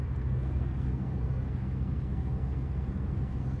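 Steady low engine drone and road noise, heard from inside a moving vehicle.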